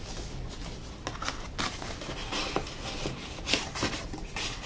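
Paper and card rustling: card tags handled and slid back into a paper pocket in a handmade junk journal, in a series of brief soft scrapes.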